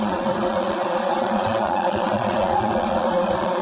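Steady machinery hum in a factory hall, with a few steady low tones under a hiss.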